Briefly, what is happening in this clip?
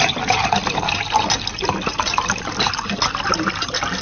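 Thin stream of water from a small plastic hose splashing steadily onto sand-caked toy tractors and wet sand.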